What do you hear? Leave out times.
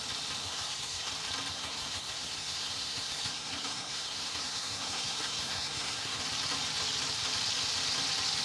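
Food frying in a hot pan: a steady sizzle.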